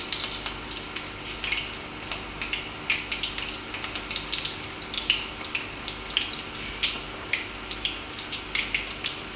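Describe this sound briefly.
Egg-batter pakoras deep-frying in hot ghee in a steel karahi: a steady sizzle full of small crackling pops.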